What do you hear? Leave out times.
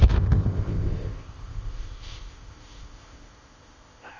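A man whispering in short, faint phrases.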